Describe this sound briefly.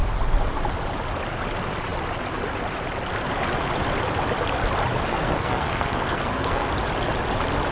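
Shallow, partly frozen creek running over rocks and ice: a steady, even rush of water, recorded close with a shotgun microphone.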